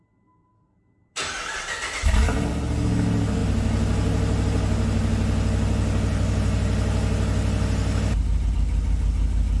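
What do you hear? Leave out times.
Cold start of a Dodge Ram's 5.7 Hemi V8 fitted with BBK shorty headers, heard at the tailpipe.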